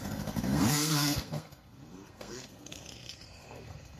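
Enduro dirt bike engine revving hard, rising in pitch for about a second, then dropping away abruptly about one and a half seconds in.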